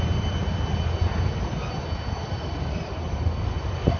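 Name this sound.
freight train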